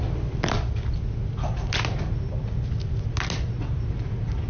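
Four short, sharp clicks spaced about a second or more apart, over a steady low hum.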